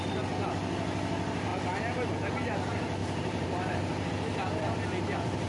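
A steady, unchanging low machine hum, like a motor or engine running, with faint voices of people talking in the background.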